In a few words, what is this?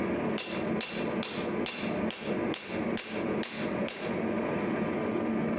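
hammer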